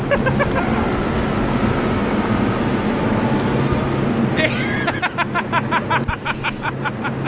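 Steady low machinery hum at a chairlift unloading station, with voices over it and a quick run of short pulsed voice sounds in the last few seconds.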